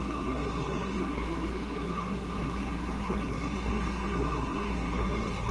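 New Holland 7740 tractor's four-cylinder turbocharged diesel engine running steadily as the tractor drives, heard from inside the cab.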